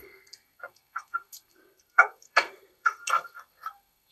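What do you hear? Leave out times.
Locking pliers and a steel mounting bracket being worked against a steel beam overhead, a string of separate metal clicks and knocks.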